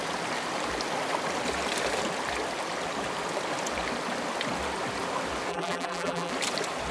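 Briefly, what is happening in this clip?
Shallow river rushing steadily over rocks, with a few faint clicks now and then.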